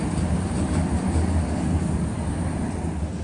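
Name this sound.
tram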